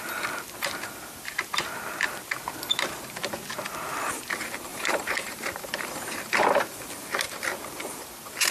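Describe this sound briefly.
A steel pick clicking and scraping in the throttle control lever mechanism of a Toro TimeCutter zero-turn mower, digging out a small stone that jams the lever. The clicks come irregularly, several sharp ones close together in places.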